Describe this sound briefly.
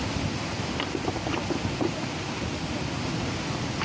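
Fast, turbulent river water rushing in a steady, loud roar.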